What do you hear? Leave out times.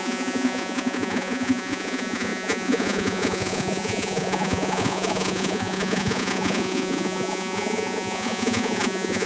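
Engines of several six-wheeled racing ATVs running hard on a dirt track, their pitches overlapping and continually rising and falling as they rev up and back off.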